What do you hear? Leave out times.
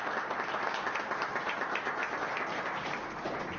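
A small audience in a meeting room applauding.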